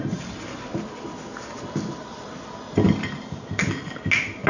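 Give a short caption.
A handful of sharp clicks and light knocks as a plastic cup is set down on a table and snack pieces are picked off a plate.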